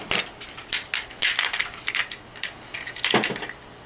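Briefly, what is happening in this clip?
Light clicks and taps of a clear plastic gallium spoon mold being pried apart by hand, its plates and metal bolts knocking together.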